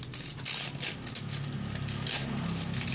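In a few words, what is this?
plastic wrap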